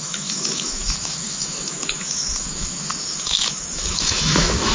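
Steady high-pitched chorus of insects, with scattered small clicks and a couple of sharper knocks about three seconds in and near the end.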